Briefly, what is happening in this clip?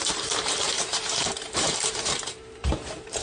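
Crumpled newspaper packing and shredded paper rustling and crinkling as newspaper-wrapped bundles are handled and pulled from a box.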